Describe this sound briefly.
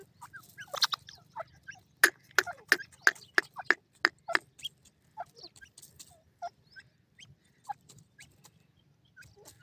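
Grey francolins calling.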